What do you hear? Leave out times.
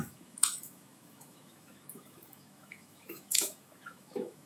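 A man eating fried catfish and rice by hand, chewing close up, with frequent small wet clicks from his mouth and the food.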